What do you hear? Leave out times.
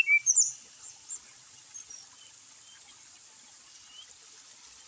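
Brown-chested jungle flycatcher singing.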